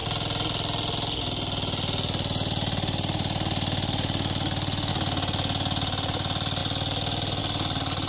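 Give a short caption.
10 hp diesel engine of a two-wheel walking tractor running steadily under load while its rotary tiller works the soil.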